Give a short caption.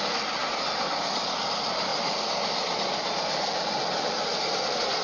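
Union Pacific 4-8-4 Northern steam locomotive #838 and its train running by, a steady loud rush of wheel and steam noise.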